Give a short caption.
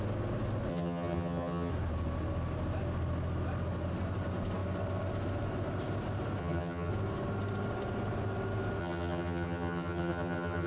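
2005 New Flyer D60LF articulated diesel bus, heard from inside, running under way: a steady loud engine drone with a whine that climbs in pitch.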